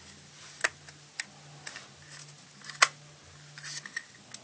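Scattered small clicks and taps of a first-generation iPhone's aluminium back housing being handled and slid onto the phone, the loudest a little past halfway, over a faint steady low hum.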